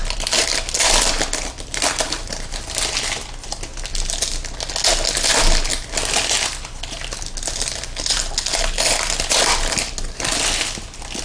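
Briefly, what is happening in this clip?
Foil wrappers of 2014 Panini Contenders football card packs being torn open and crumpled by hand: a continuous, irregular crinkling with occasional louder crackles.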